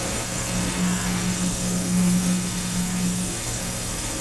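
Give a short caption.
Steady electrical hum with background hiss and no program sound: line noise from the video's recording or transfer chain.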